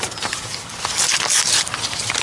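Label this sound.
paper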